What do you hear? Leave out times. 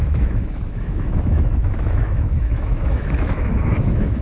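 Wind rushing over the microphone of a camera worn by a mountain biker riding fast down a dirt trail, with tyres on dirt and frequent knocks and rattles from the bike over the bumps.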